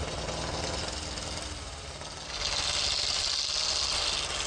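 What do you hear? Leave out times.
Off-road truck's engine running steadily as it drives along a snowy track.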